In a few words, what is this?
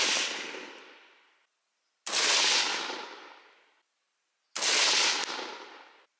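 rifle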